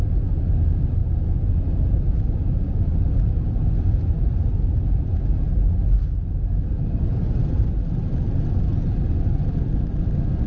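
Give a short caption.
Airbus A320 cabin noise heard inside the cabin: a steady, even, deep rumble of the jet engines and airflow, with no rise or fall.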